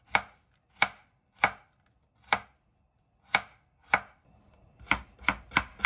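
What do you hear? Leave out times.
Chef's knife slicing a halved bitter melon into thin crescents on a wooden cutting board.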